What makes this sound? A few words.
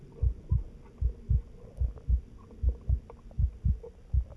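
thumping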